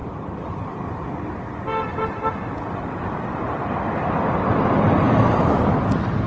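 A vehicle horn gives a quick run of short toots about one and a half seconds in, over steady road traffic noise; then a vehicle passes, growing louder to a peak near the end and fading.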